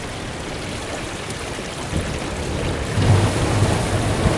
Dans des crevasses entres les rochers, les vagues
tourbillonnent .Traveling.Écoulements.La mer au loin.
Into differents crevasse, Facing the sea.Waves come from below and create swirls. flowing.